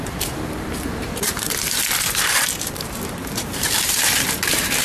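Two bursts of crinkling, crushing noise, the first about one and a half seconds in and the second near four seconds in.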